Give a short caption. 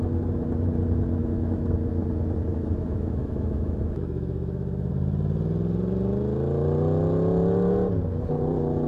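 Yamaha MT-10's crossplane inline-four engine heard from the rider's seat. It slows with a falling pitch and a few gear changes, runs steadily.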